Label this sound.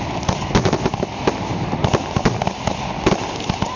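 fireworks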